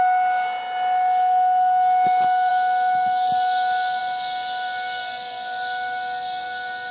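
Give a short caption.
Federal Signal 2001-SRN rotating electromechanical outdoor warning siren sounding a steady tone for a severe thunderstorm warning, its loudness slowly swelling and fading as it turns.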